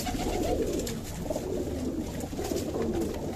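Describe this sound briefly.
A flock of domestic pigeons cooing, many low coos overlapping into a steady murmur, with a few faint clicks among them.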